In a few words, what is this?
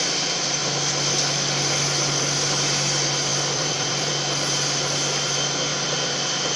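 colloid mill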